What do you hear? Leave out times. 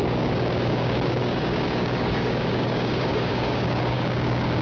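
Biplane's piston engine and propeller running steadily, heard from the cockpit as a loud, unchanging drone: a strong low hum over a dense rushing noise.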